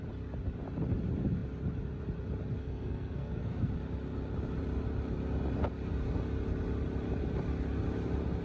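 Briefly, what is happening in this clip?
Motorcycle engine running under way, with wind buffeting the microphone.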